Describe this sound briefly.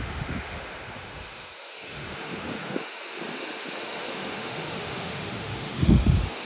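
Wind buffeting the microphone in uneven gusts.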